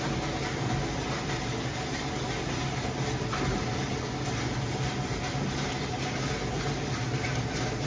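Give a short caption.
Steady hum of plastic injection moulding machinery running.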